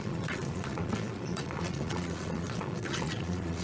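A utensil stirring and scooping rice and tomato sauce in a pan: soft wet squishing with light clicks against the pan every half second or so, over a steady low hum.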